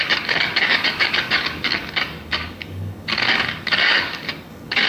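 Scratchy crackling from the 1948 Sentinel 400TV's speaker as its dirty volume control is turned, coming in uneven bursts with short breaks. It is the sign of a worn or dirty volume potentiometer.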